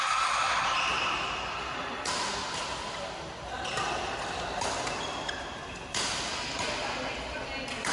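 Badminton rally: a racket strikes the shuttlecock with a sharp crack about once a second, five times in the second half, over background voices in the hall.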